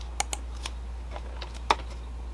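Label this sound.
bathroom scale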